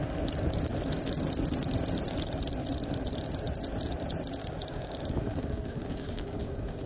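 A bicycle rolling along a paved road, with wind and tyre noise and the bike rattling over the surface, and dense high ticking that thins out after about five seconds.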